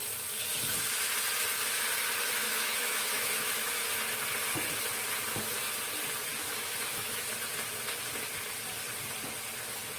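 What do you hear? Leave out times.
Food sizzling as it fries in a hot pan.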